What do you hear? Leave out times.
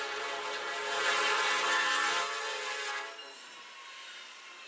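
Diesel freight locomotive's air horn sounding three blasts, the last one longest, as the train approaches.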